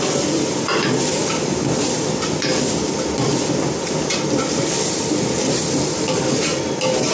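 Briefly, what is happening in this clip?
Metal ladle stirring thick masala gravy in a large aluminium pot, scraping and knocking against the pot several times, over a steady sizzling hiss of the cooking.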